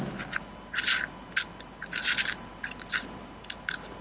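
Stainless-steel parts of a Kayfun 3.1 clone rebuildable tank atomizer being screwed together by hand: a string of faint, short scratchy rasps of metal threads turning.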